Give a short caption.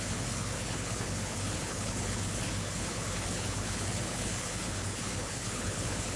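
572 cubic inch big-block Chevrolet V8 running on an engine dyno at a steady speed, a constant low drone under a loud rushing noise with no revving.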